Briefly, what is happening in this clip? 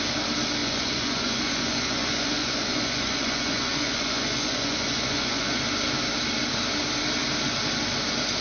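Thin stream of tap water running steadily from a kitchen faucet into a stainless steel sink, an even hiss.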